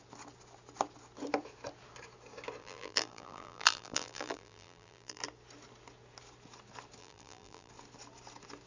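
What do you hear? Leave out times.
Small screwdriver tapping, prying and scraping against a circuit board and plastic camera housing: sparse small clicks and scrapes.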